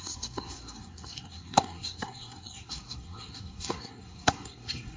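Tennis balls being struck with racquets and bouncing on a hard court in a rally: sharp pops about every half second to second and a half, the loudest about one and a half and four seconds in.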